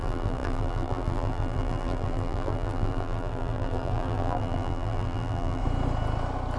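Benelli TRK 502 motorcycle's parallel-twin engine running steadily with a dense low rumble, with no revving.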